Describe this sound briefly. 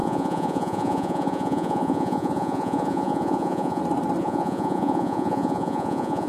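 Film projector running: a steady mechanical whirr with a constant tone, unchanged throughout.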